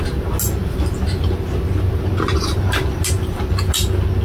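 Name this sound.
cutlery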